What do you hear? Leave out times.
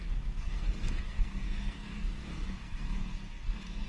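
Dirt bike engine running under the rider while riding a rough dirt trail, its loudness rising and falling with the throttle, over a heavy low rumble.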